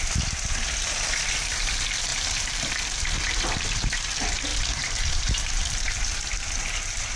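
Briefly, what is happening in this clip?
Battered barramundi fillets sizzling as they shallow-fry in oil in a pan, a steady high hiss. A few clunks of metal tongs are heard as fillets are lifted out.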